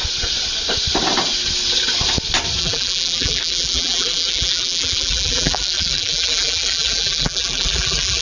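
Steady hissing of a gas stove burner heating a steel pot of sauce liquid toward the boil, with a light click about two seconds in.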